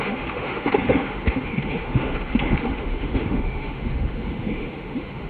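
Irregular thumps and rustling of footsteps through grass and handling of a carried camera, with a short high chirp repeating about once a second.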